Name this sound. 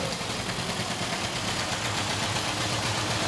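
motorcycle engine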